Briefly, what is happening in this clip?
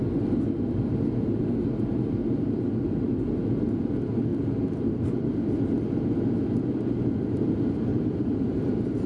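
Steady low rumble of a Boeing 737-800 jet airliner's engines and airflow, heard inside the cabin as the flight comes in to land.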